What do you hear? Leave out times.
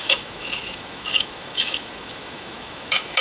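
Small metal parts of a full-metal radial engine model kit clicking and tapping against each other as they are fitted and screwed together.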